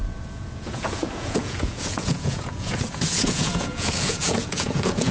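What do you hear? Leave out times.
Scraping, knocking and rustling as a wooden chest is pulled out from under a bed.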